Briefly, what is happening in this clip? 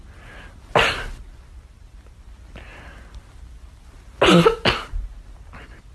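Short, harsh cough-like bursts in small groups.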